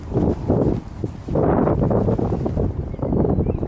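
Wind blowing on the microphone in irregular gusts, loudest from about one and a half seconds in.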